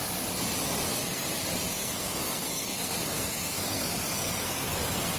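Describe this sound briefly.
Pressure washer spraying a steady jet of water onto a pickup truck to rinse off the soap: a continuous, even hiss of spray.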